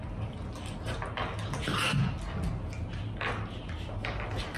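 Two dogs play-wrestling on a hardwood floor: scuffling and mouthing, loudest about two seconds in.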